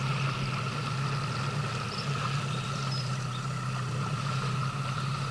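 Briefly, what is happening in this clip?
A 9.9 hp outboard motor running steadily at low speed: an even low hum with a faint steady whine above it.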